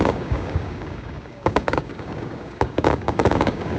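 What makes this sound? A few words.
fireworks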